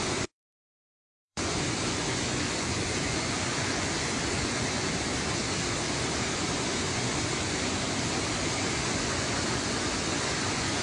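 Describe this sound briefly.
Water from a full reservoir spilling over a dam's spillway and crashing down below: a steady, unbroken rush of falling water.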